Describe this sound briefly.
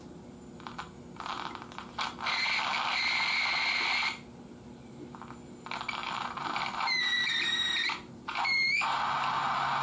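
Crosley 52 regenerative radio being tuned: a hiss of static that cuts in and out.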